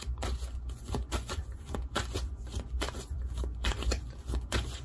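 A deck of oracle cards being shuffled by hand, heard as irregular short clicks and card slaps.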